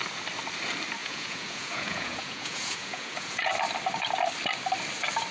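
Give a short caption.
Two young water buffalo fighting, their horns knocking and clacking together in short irregular bursts as they butt heads.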